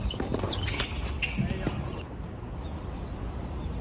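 Tennis rally: sharp pops of a tennis ball struck by rackets and bouncing on the court, a few in the first two seconds, the loudest about half a second in.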